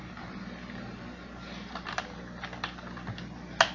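Light plastic clicks and taps as a thin plastic tube is pulled out of the clips on a refrigerator's plastic thermostat housing, with one sharper click near the end. A faint steady hum runs underneath.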